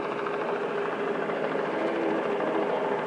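Helicopter rotor heard at a distance: a steady, fast, rhythmic chopping drone that holds an even level throughout.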